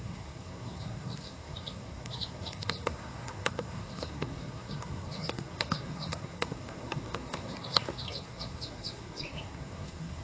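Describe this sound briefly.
Ducklings peeping.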